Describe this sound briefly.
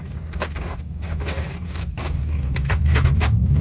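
Corrugated cardboard being handled, pressed and cut with a utility knife.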